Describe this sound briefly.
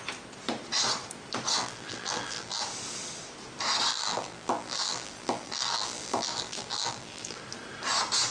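A large copper coin scratching the coating off a paper scratch-off lottery ticket: quick rasping strokes that come in runs with short pauses between.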